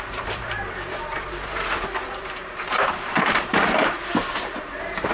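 Rummaging in a cardboard shipping box: boxed vinyl figures and cardboard being handled, with a cluster of sharp rustles and knocks about two and a half to three and a half seconds in and another near the end.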